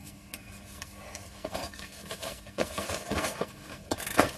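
Small handling sounds on a workbench: scattered light clicks and rustles as a cut piece of heat-shrink tubing and a cutting tool are handled and set down, with a few sharper taps near the end. A faint low hum runs underneath.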